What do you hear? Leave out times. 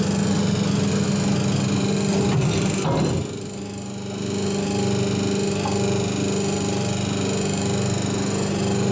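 Hydraulic single-die paper plate press running with a steady hum from its motor and hydraulic pump.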